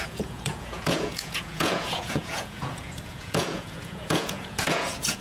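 Cleaver chopping cooked chicken into pieces on a round chopping board: sharp, uneven chops, about five hard strikes with lighter taps in between.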